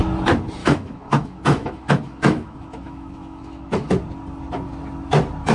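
Hammer blows on metal, a run of sharp ringing strikes about two or three a second, pausing briefly midway, typical of panel-beating a truck cabin's sheet metal.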